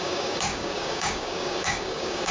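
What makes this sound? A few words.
hammer on anvil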